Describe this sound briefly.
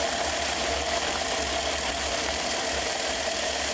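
Industrial food cutter (GLASS VAS) with a rotating knife head, chopping peeled onions.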